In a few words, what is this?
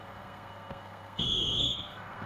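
bus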